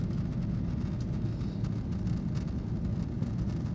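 Jet airliner cabin noise in flight: a steady, loud low rumble of the engines and airflow heard from inside the passenger cabin.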